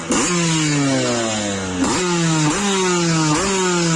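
2008 Yamaha YZ85's two-stroke single-cylinder engine revved in quick throttle blips: the revs jump up sharply about four times, sinking slowly after each.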